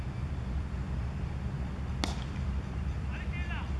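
A single sharp crack of a cricket bat striking the ball, about two seconds in, over a steady low background rumble.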